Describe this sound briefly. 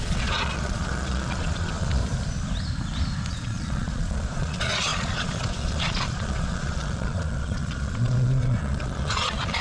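Fish nuggets frying in hot oil in a cast-iron pot over a propane burner: a steady low rush with sizzling. A metal skimmer scrapes and clicks against the pot several times as the pieces are lifted out.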